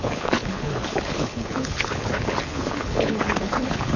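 Footsteps of a group of people walking on a dirt path: many irregular, overlapping short steps.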